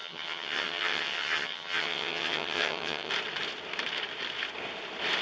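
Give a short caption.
Tornado-driven wind and heavy rain beating on a car driving through the storm: a dense rushing noise that surges and eases, with frequent sharp ticks of rain striking the car.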